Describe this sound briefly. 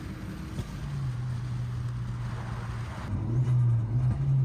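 Audi S3 replica's 1.8T turbocharged four-cylinder engine running on the move.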